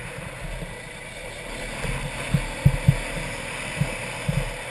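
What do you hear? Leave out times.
Dirt bike engine running under way, rising and falling with the throttle, mixed with rough wind buffeting on the helmet microphone.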